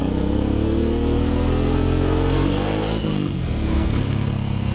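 Suzuki Boulevard M109R's 1783 cc V-twin accelerating under the rider, its pitch climbing for about three seconds, then dropping sharply and settling into a steadier, lower run.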